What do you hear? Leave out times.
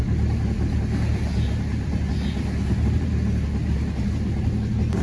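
Boat motor running steadily.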